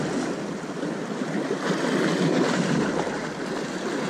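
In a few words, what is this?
sea waves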